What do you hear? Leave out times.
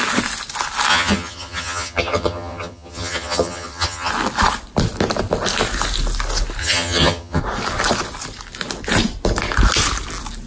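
Glittery homemade slime in a plastic tub being handled: a few scattered taps and rustles as toppings go on.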